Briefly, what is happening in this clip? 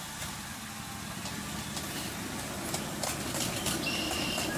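Freight cars of a 1.5-inch-scale riding railroad rolling slowly along the track: a low rumble that slowly grows.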